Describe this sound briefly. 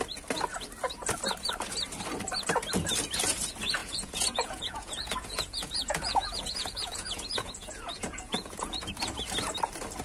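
A brood of young chicks peeping steadily in short high chirps, mixed with quick clicks of beaks pecking grain feed off a plastic tray.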